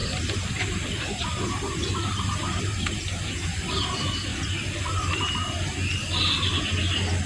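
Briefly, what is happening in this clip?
Small birds chirping and trilling on and off.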